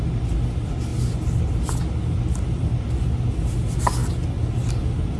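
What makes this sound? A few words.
paper cards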